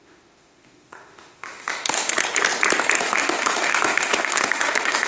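Audience applause, which starts about one and a half seconds in after a near-quiet pause and goes on as dense, steady clapping.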